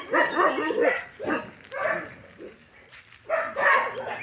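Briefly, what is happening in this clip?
Street dogs in kennels barking and yelping in quick repeated bursts.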